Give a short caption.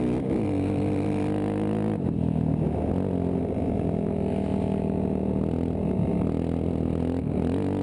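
Yamaha Raptor quad's single-cylinder four-stroke engine running steadily under throttle, with wind noise on the microphone.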